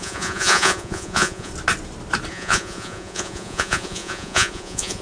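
Small clear plastic component organizer boxes clicking and clacking as they are handled: a scattering of irregular sharp clicks and taps.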